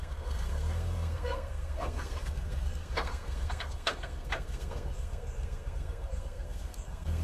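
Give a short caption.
The air-cooled flat-four engine of a 1978 VW Super Beetle running with a steady low rumble.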